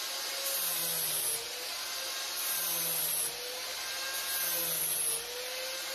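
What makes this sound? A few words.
angle grinder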